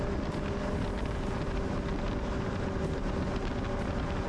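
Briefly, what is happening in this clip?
Mercury Racing 300 outboard on a speedboat running at a steady cruising speed, its engine note unchanging, under a heavy rush of wind on the microphone and water past the hull.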